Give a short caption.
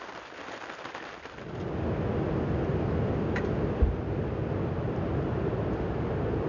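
Rain pattering steadily.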